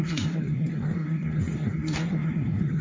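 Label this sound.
gas burner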